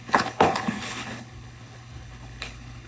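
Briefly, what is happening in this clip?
A few short, sharp crackles and clicks of chip bags and potato chips being handled.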